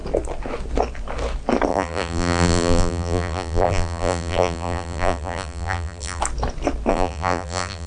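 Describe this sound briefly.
Close-up biting and chewing of crunchy fried snacks, dense irregular crisp crunches throughout.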